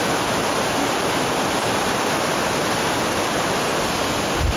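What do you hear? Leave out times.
Shallow rocky river rushing over stones in small rapids: a steady, even rush of water.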